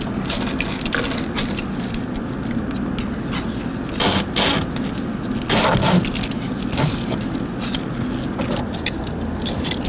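Scattered rustling, scraping and clicking of a wiring harness being handled and routed through a pickup's engine bay, with louder clatters about four and five and a half seconds in.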